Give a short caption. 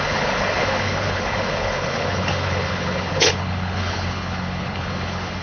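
Butane gas can filling the gas tank of a Gauge 1 live steam locomotive, with a faint steady hiss.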